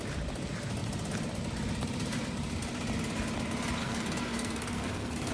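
Golf cart driving along a paved path, its motor giving a steady low hum from about a second in until near the end, over a low rumble.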